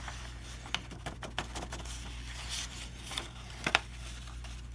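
A sheet of paper being picked up, bent and folded, rustling and crinkling, with a few sharp ticks, the loudest about four seconds in.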